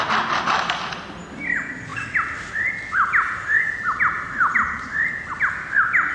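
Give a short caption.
Superb lyrebird mimicking foresters' chainsaws, played back over the hall's speakers.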